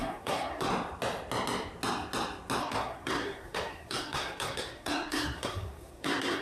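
Chalk clicking against a chalkboard with each stroke of handwriting, about three sharp taps a second.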